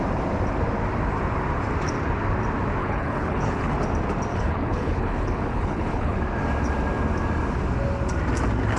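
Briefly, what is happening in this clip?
Steady city street noise with a low rumble throughout.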